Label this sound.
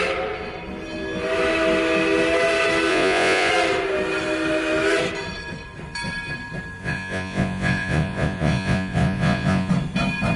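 train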